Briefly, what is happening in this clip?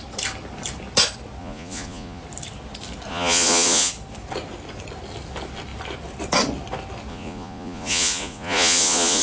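Close-miked mukbang eating: wet chewing and smacking clicks throughout.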